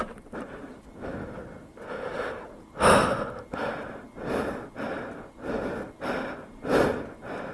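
A rider breathing hard inside his helmet, with two louder gasps. Near the end, the 2003 Kawasaki ZX-6R 636's electric starter begins cranking fast and evenly without the engine catching: the tip-over sensor, tripped when the bike fell, has cut the ignition.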